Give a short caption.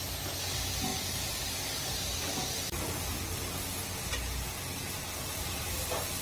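Water buffalo steaks and corn on the cob sizzling steadily in hot cast-iron grill pans, with a low steady rumble underneath.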